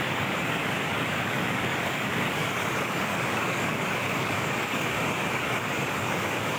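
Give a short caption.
Loud, steady rushing of a fast-flowing river close by, an even roar of water with no let-up.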